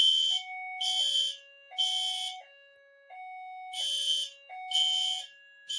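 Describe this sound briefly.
Two ceiling-mount fire alarm horn strobes, a System Sensor L-Series LED and a Spectra Alert Classic, sounding together on System Sensor sync in the code-3 temporal evacuation pattern.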